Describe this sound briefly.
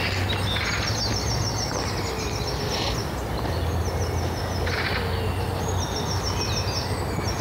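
Small songbirds singing.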